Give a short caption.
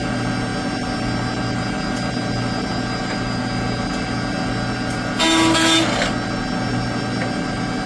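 A 1999 Dell Dimension XPS T550's PC speaker beeping over a steady low hum.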